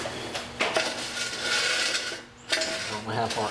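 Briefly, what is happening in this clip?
Steel clanking and rattling, many separate knocks, as the boom of an engine crane is slid out and its hooks and chain are handled.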